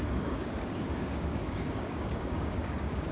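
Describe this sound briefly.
Metro escalators running: a steady low rumble of their machinery that does not change from the ride up through the top landing.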